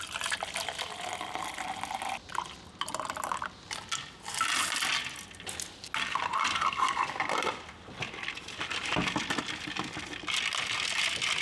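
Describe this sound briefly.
A drink being poured into a clear plastic cup and tumbler, with plastic clinks and knocks from cups and lids.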